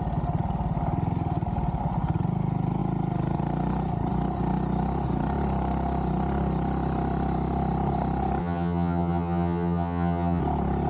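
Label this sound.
motorcycle engine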